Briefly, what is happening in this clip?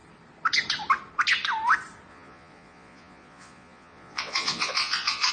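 Indian ringneck parakeet chirping and chattering in three short bouts.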